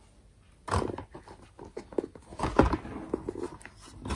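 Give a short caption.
A DVD box set being packed back into its cardboard slipcase by hand: its digipaks, plastic sleeves, paper booklets and postcards are rustled and slid into place, with scrapes and light knocks in irregular bursts.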